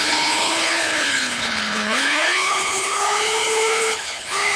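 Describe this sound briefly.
HPI Trophy 3.5 buggy's small nitro engine, geared with a long clutch bell, screaming at high revs and dropping back again and again as the buggy is driven hard.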